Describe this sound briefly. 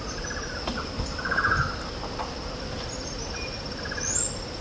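Forest insects droning steadily on one high pitch.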